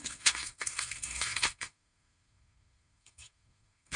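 Clear plastic blister packaging of miniature wooden parts crinkling and crackling as it is handled, for about two seconds, then stopping abruptly.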